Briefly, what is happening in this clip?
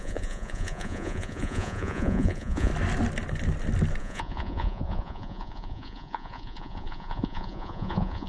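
Underwater sound picked up by a camera in its waterproof housing.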